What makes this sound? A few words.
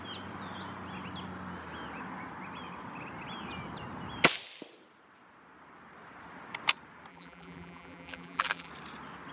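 rifle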